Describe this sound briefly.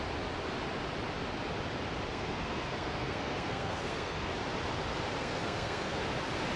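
Ocean surf breaking and washing around rocks: a steady wash of churning white water.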